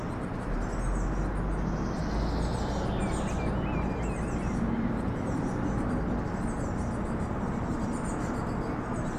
6am traffic noise from Toompea, Tallinn
Tallinn traffic noise even at 6am in the summer